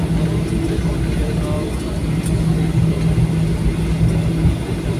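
Cabin noise inside a Boeing 737-800 rolling along the runway after landing: a steady rumble from the CFM56 engines and the wheels on the pavement, with a low hum that drops away about four and a half seconds in.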